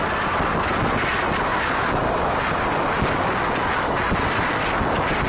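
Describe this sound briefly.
Concert crowd screaming without a break, so loud that it overloads a phone's microphone into steady distorted noise, strongest in the high scream range.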